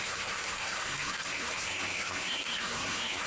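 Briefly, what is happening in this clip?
A shallow rivulet of water trickling steadily along a narrow muddy channel through grass, with a fine, constant burble of small splashes.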